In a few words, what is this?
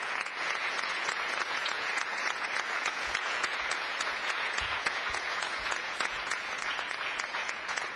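audience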